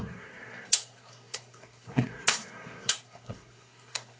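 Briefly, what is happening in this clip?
Metal spoon stirring thick chocolate rice porridge in a nonstick pan.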